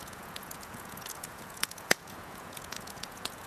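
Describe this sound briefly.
Wood campfire crackling, with sharp, irregular pops of burning sticks, one after another.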